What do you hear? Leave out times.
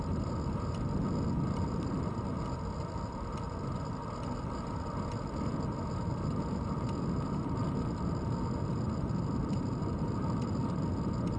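Steady wind rush and road rumble on a handlebar-mounted GoPro Hero 2 as the bicycle rolls along a paved road. The noise is heaviest in the low range and swells and eases slightly.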